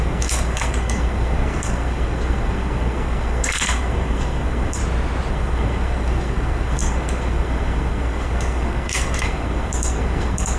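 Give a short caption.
Scattered clicks of a computer mouse and keyboard, some single and some in quick bunches of three or four, over a low steady hum.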